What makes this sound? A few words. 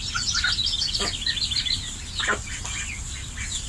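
chicks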